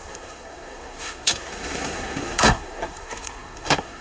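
Doors of a 2015 Chrysler Town & Country minivan being worked: a sharp click, then a loud, heavy door shutting a little past the middle, then a last latch click near the end.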